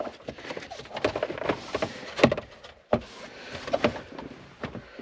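Hummer H3's plastic center console trim being pushed and worked into place by hand: plastic scraping and rubbing against plastic, with repeated clicks and knocks, a sharper knock near the middle.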